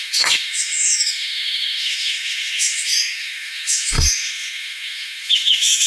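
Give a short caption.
Birds chirping and tweeting in quick high calls.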